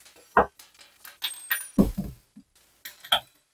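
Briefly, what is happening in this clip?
Scattered clicks, taps and knocks of rusty metal bike-pump parts being handled and brushed over a plastic tub.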